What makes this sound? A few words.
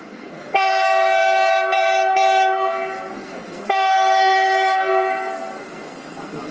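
locomotive horn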